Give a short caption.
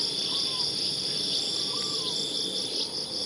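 Steady, high-pitched insect chorus with a fine rapid pulse.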